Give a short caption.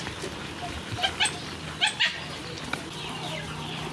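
Domestic fowl clucking now and then: short, sharp calls scattered through, over a steady low background.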